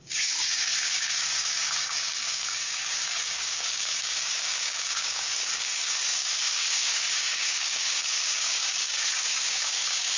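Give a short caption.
Lamb steaks sizzling in hot olive oil in a frying pan.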